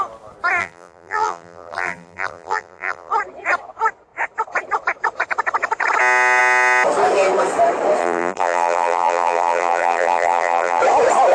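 Edited video soundtrack: a short squeaky 'meep' call repeated over and over, speeding up until the calls run together. Then a steady buzzing tone for about a second, then a dense, garbled jumble of layered sound that jumps louder about eight and a half seconds in.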